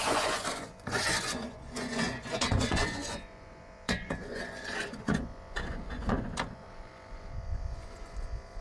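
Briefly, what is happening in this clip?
Rummaging through fishing gear in a pickup truck bed.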